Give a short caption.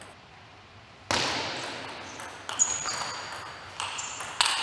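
Table tennis rallies: the ball clicking sharply off the rackets and the table in quick back-and-forth exchanges. The clicks come in four separate runs, with short silent breaks between them.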